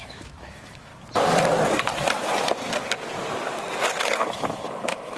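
Skateboard wheels rolling on concrete, starting suddenly about a second in, with several sharp clacks of the board.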